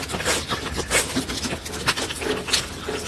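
Dog licking at a squeeze-tube treat, a quick, irregular run of licks and mouth smacks.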